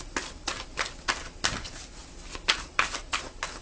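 A deck of tarot cards being shuffled by hand: a run of short card slaps and flicks, uneven, about three a second.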